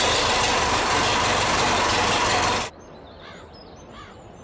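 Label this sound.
tractor engine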